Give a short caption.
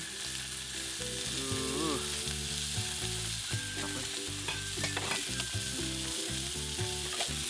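Sausages frying in oil in a pan on a portable gas stove, a steady sizzle, with a couple of sharp clicks and taps.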